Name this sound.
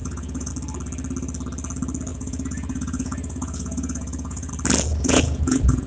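motorcycle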